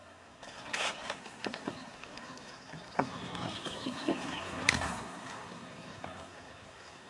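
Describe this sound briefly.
Dirtsurfer wheels rolling over a wooden plank boardwalk.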